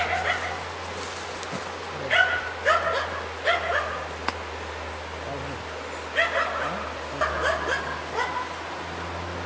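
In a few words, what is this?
dog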